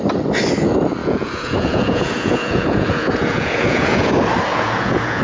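Road traffic noise over wind rumbling on a moving bicycle-mounted or handheld microphone, with a car passing in the oncoming lane about four seconds in.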